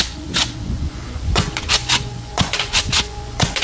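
Golden Eagle 8877RW gas airsoft pump shotgun, a metal Remington M870 replica, firing in three-BB mode about once a second. Each sharp pop is followed by a cluster of clacks from the pump action being racked.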